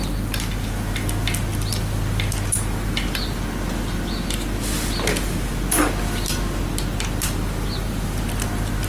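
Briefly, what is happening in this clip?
Scattered sharp metallic clicks and clinks of a socket wrench and extension working loose the oil-pump bolts on a rotary engine, over a steady low hum.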